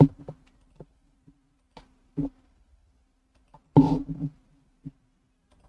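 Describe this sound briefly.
Scattered short clicks and knocks, about a dozen spread unevenly through the stretch, over a faint steady hum.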